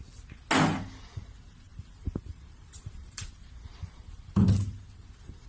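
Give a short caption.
Plastic toiletry bottles being knocked over and off a tiled bathroom ledge by a cat's paw.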